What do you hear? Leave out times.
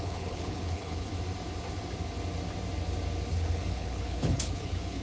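Tower crane running, heard from the operator's cab: a steady low electric-drive drone with a few steady tones above it. Several sharp clicks stand out.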